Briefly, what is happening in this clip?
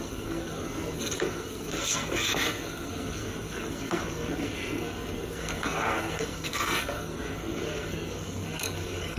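A spoon stirring thick dal in a metal pressure cooker, scraping against the pot in three bouts with a few sharp clinks of the spoon on the metal rim. A steady low hum runs underneath.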